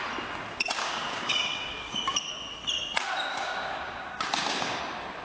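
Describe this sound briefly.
Badminton rackets striking a shuttlecock in a doubles rally.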